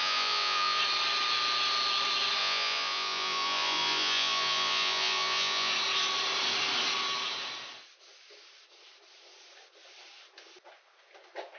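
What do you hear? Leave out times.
Circular saw fitted with an aluminum-cutting blade running and cutting through thin 0.040-inch (18-gauge) aluminum sheet.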